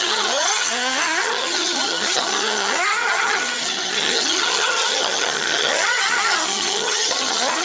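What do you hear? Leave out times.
Several 1/8-scale nitro RC buggies racing together, their small two-stroke glow engines revving, with many overlapping engine notes constantly rising and falling as the throttles open and close.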